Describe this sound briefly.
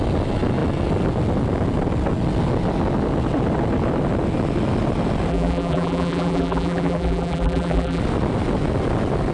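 BMW S1000RR inline-four sport bike running at high highway speed: a steady engine drone mixed with rushing wind.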